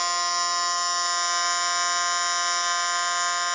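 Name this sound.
TIG welder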